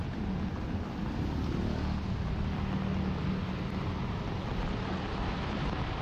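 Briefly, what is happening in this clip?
Busy street in the rain: a steady hiss of rainfall over the low hum of vehicle engines.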